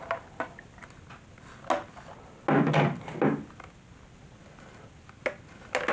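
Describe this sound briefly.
Scattered sharp plastic clicks and knocks as a cordless stick vacuum's battery pack is handled.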